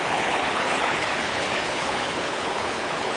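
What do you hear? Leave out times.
Steady rushing of water, like a mountain stream running below the forest slope: an even, unbroken hiss and roar with no rhythm.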